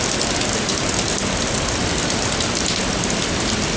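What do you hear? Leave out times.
Steady heavy rain.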